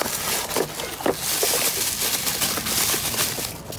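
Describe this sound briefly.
Bubble wrap and a cardboard box crinkling and rustling as a new scooter fuel pump is unwrapped, in a long run of irregular crackles and sharp snaps.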